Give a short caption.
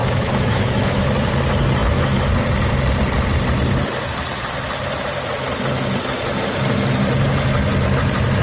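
1950 Chevrolet 3100 pickup's inline-six engine idling steadily with the hood open, heard from over the engine bay.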